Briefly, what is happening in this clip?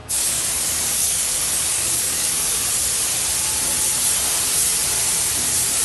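Gravity-feed compressed-air spray gun hissing steadily as it sprays metallic paint onto a test panel. A quieter air hiss comes first.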